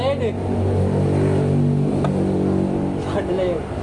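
An engine running steadily nearby, its pitch shifting a little about halfway, with a single short click about halfway.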